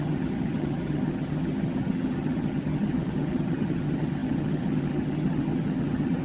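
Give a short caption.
Steady low drone of a stationary car running, heard from inside the cabin.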